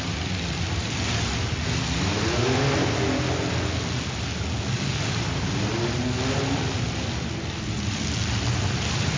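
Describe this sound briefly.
Several demolition derby vans and trucks running their engines hard, loud and continuous, with pitch swinging up and down as drivers rev repeatedly and overlapping revs from different vehicles.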